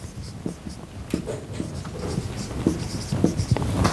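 Marker pen writing on a whiteboard: a run of short, separate scratchy strokes and taps as a word is written out.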